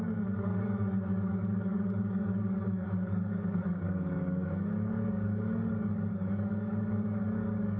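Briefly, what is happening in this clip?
F330 quadcopter's motors and propellers humming steadily, heard from the camera on board, the pitch shifting up and down as it manoeuvres.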